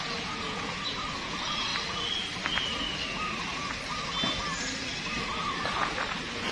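Several birds chirping and calling in short, repeated warbling phrases over steady outdoor background noise, with a few faint clicks.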